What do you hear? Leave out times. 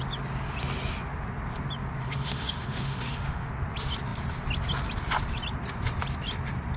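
Six-day-old chicks peeping, with many short high cheeps scattered throughout, and a mother hen clucking low among them.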